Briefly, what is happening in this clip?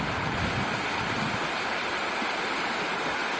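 Steady rush of a mountain stream, with wind buffeting the microphone in low gusts a few times.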